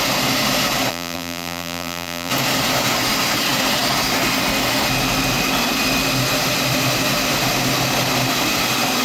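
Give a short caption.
Flashforge Adventurer 5M Pro 3D printer running a print.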